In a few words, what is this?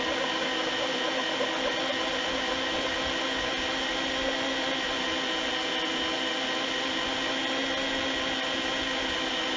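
magnetic drill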